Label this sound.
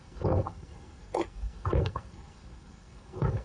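swallowing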